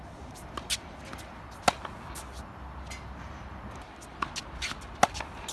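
Tennis ball struck with rackets on an outdoor hard court: a string of sharp pops and bounces, the loudest about one and a half seconds in and just before five seconds in, the latter as a forehand return is hit. Shoes scuff on the court in between, over a low wind rumble.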